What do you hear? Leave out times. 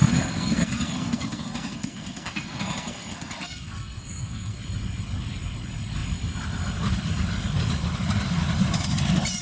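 Electric passenger train with double-decker coaches passing close by, a steady low rumble of wheels and cars on the track.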